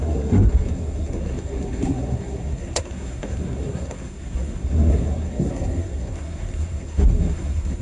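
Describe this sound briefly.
Steady rain falling during a thunderstorm.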